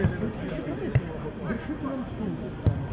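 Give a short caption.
A futsal ball being kicked and struck on an outdoor pitch: a few sharp knocks.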